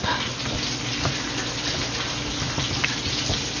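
Steady background hiss with a faint low hum, and a couple of light knocks from the camera being handled and moved.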